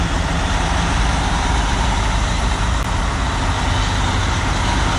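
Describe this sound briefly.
Heavy diesel excavator engine running steadily, a deep low hum with constant mechanical noise over it.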